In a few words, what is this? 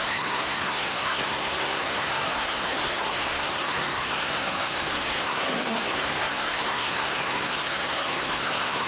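stream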